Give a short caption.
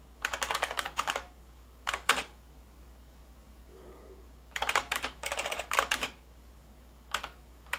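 Typing on a computer keyboard.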